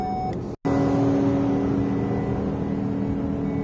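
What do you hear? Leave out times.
VW Golf 7 GTI's open-door warning beeper sounding with the ignition on and a door open.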